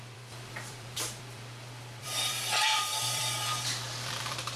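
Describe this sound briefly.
Milwaukee 3/8-inch cordless impact wrench spinning the wheel's lug nuts on, in several short bursts with pauses between, over a steady low hum.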